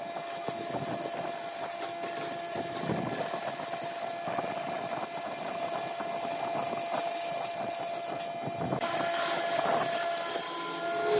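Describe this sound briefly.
Wood lathe running with a steady motor hum while a hand-held turning tool cuts into the spinning wooden blank, giving a continuous rough scraping as the shavings come off.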